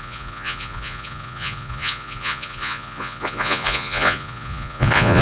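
The plastic screw-on back cap of a Hunter Node-BT battery irrigation controller being unscrewed by hand: a run of small clicks and scrapes as it turns, getting louder, then a louder scraping clatter about four and a half seconds in.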